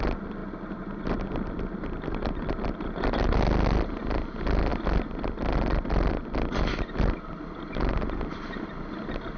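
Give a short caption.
Motor scooter engine running steadily at road speed.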